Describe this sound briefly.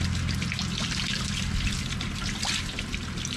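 Water trickling and splashing at a garden water wheel, a steady hiss dotted with many small drip-like splashes over a low rumble.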